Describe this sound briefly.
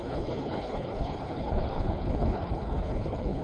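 Ocean surf washing against the rocks, a steady rushing noise.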